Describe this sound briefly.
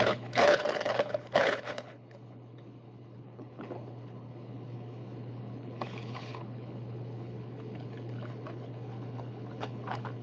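Iced coffee being made.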